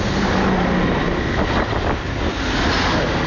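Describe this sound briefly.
Wind buffeting the microphone on a moving motorbike, over a steady low rumble of the bike's engine and road noise.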